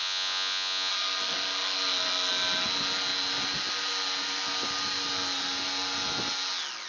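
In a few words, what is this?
jigsaw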